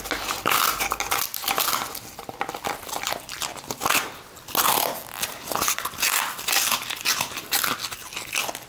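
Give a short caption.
A dog biting into and chewing puffed rice biscuits, crisp crunches coming in irregular bursts with short pauses between.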